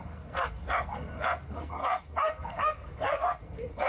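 Dog barking repeatedly in short, high-pitched yaps, about ten barks in quick succession.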